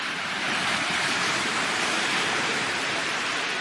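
Small waves breaking and washing up over sand at the water's edge: a steady hiss that swells about a second in and slowly eases off.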